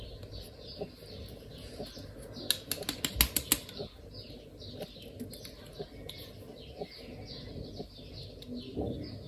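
A bird chirping over and over in short, high, falling notes. A quick run of sharp clicks about three seconds in comes from the bike light's battery pack and plastic parts being handled.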